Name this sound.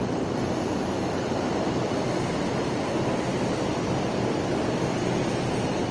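turboprop aircraft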